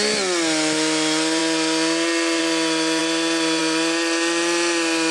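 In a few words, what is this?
chainsaw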